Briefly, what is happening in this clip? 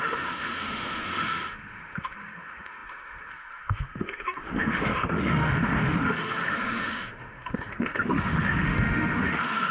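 Scuba diver breathing underwater through a regulator: a short hissing inhalation.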